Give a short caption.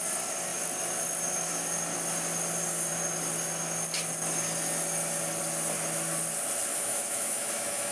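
2 kW CNC laser cutter cutting 3 mm mild steel plate: a steady hiss of the assist-gas jet at the cutting head over machine hum.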